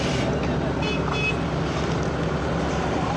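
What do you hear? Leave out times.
Diesel engine of a Vögele SUPER-series asphalt paver running steadily, heard up close. A few sharp clicks and a brief cluster of high tones come through over it.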